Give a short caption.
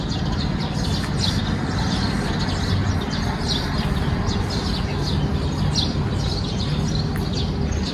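Small birds chirping in quick, short notes throughout.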